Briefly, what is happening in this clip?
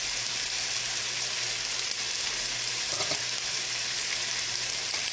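Chicken breasts sizzling as they brown in a skillet of rendered bacon fat: a steady frying hiss. A few light clinks come from spooning artichoke hearts out of a glass jar into a mixing bowl.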